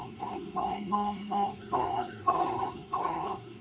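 A hen clucking in a steady run of short clucks, about two a second.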